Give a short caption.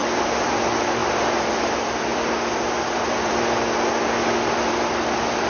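Steady rushing air with a low, even hum, overlaid by the hiss of a compressed-air paint spray gun spraying an aircraft wing.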